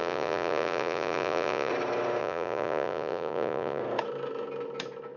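Drill press running, its bit boring into the end grain of a wooden block. About four seconds in there is a click and the sound dies away, with a few sharp clicks near the end.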